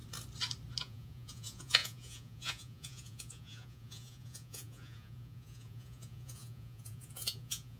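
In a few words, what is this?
scissors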